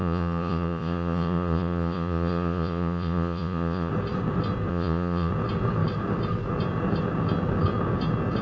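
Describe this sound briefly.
Railroad crossing bell ringing in a fast, steady repeat over the low rumble of railroad cars rolling across the crossing behind a steam train.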